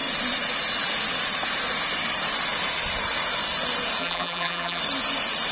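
Steady rushing hiss of a small waterfall spilling into a pool.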